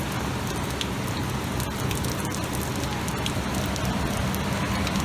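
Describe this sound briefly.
Extremely heavy rain pouring down in a steady rush.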